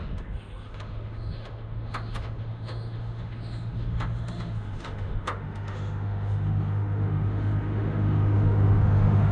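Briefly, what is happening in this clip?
Scattered light clicks and taps of hand tools and small metal parts being handled around the engine's wiring, with birds chirping.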